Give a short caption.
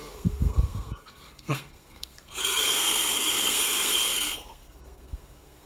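Draws on an e-cigarette.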